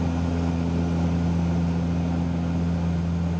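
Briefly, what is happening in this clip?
Seaplane's turboprop engine and propeller running steadily in cruise, heard inside the cabin.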